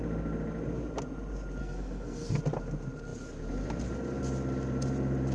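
Car engine running at low revs, heard from inside the cabin as a steady low hum, with a few faint light clicks. The hum firms up about four seconds in as the car moves off slowly.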